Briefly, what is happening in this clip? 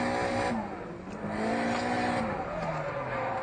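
Drift car's engine heard from inside the cabin, its revs rising and falling again and again as the throttle is worked through the drift, with short drops where it lifts off. Tyres squeal underneath.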